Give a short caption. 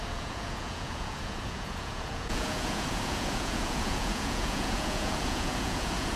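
Muradiye Waterfall running in spate with snowmelt: a steady rush of falling water.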